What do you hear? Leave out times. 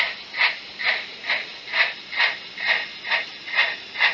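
Sound decoder of a Bachmann Double Fairlie model steam locomotive.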